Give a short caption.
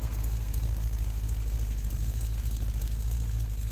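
1957 Chevrolet Bel Air's fuel-injected engine idling steadily.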